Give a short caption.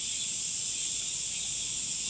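Many summer cicadas calling together: a steady, high-pitched drone that holds without let-up.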